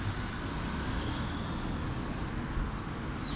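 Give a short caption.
City street traffic: a steady rumble.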